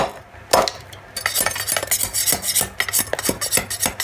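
A heavy knife forged from leaf-spring steel chopping into a bamboo pole at the node: two hard strikes, then a quicker run of lighter chops, about four a second, with some rasping of the blade on the wood. This is the final straight-in cut through the node, made after the side cuts that let the wood split away.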